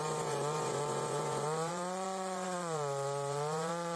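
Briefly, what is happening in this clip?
Gasoline chainsaw on an Alaskan chainsaw mill ripping a log lengthwise into lumber, the engine running steadily under load.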